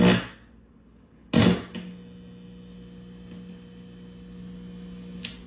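Small guitar amplifier fed by a homemade tape-head preamp with its ground wire disconnected: sharp crackling pops as the loose wire is handled, then a steady electrical buzz with many overtones from about two seconds in. The buzz is the noise of the missing ground, and a couple more pops come near the end.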